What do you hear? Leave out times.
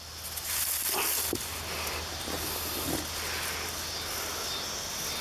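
Footsteps and rustling through dry grass, with handling knocks on the handheld camera.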